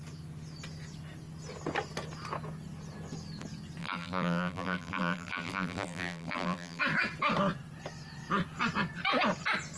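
Dog barking and yipping: a couple of short barks about two seconds in, then a rapid run of short, falling-pitched barks from about four seconds in.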